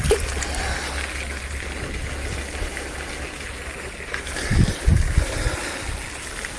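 Steady low wind rumble on the microphone outdoors, with a click at the start and a few soft low thumps around the middle and near the end.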